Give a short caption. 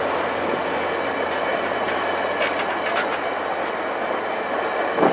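VIA Rail passenger train's stainless-steel coaches rolling past at close range.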